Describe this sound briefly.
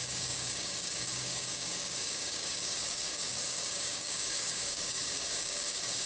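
Green peas sizzling in hot oil in a pot over a gas flame: a steady, even hiss with no stirring.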